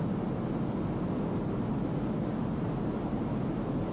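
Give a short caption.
Steady, even rush of engine and airflow noise inside the cabin of a Boeing 787-9 airliner in flight, with its Rolls-Royce Trent 1000 engines running.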